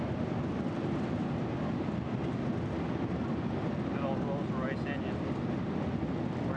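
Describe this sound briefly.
Steady roar of an airliner heard from inside its cabin as it rolls out along the runway just after landing and reverse thrust.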